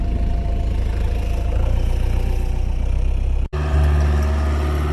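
A vehicle engine running with a steady low hum. About three seconds in, the sound cuts out for an instant and returns as a steadier, more even low drone.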